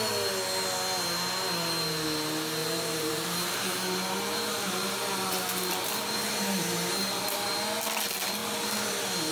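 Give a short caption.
Vacuum cleaner running over carpet.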